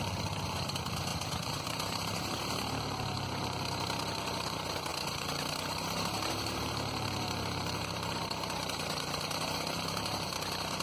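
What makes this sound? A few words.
tractor engine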